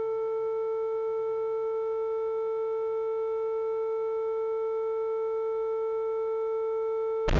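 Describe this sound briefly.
Civil-defence air-raid siren wailing.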